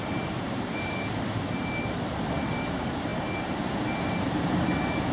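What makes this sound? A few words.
reversing alarm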